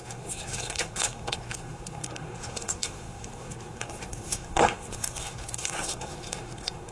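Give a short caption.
Scattered small clicks, taps and light scrapes of tools and parts being handled while an iMac is taken apart.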